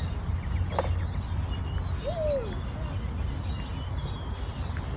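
Outdoor ambience: a few birds chirping now and then over a low steady rumble.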